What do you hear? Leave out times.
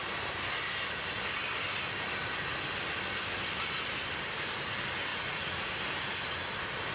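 Manifest freight train's boxcars rolling past: a steady rumble and roar of steel wheels on rail, with thin high-pitched whines held over it.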